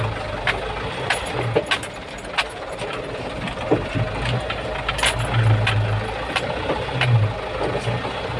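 Truck engine running while driving, heard from inside the cab, with frequent sharp rattles and knocks from the cab and its fittings.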